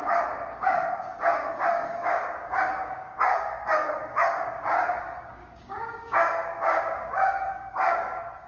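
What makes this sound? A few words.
dog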